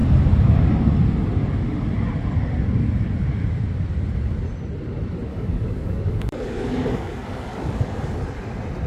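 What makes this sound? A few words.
jet aircraft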